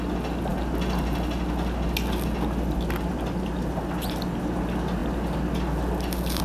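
A steady low hum with a faint hiss, and a few light clicks of cutlery on a plate.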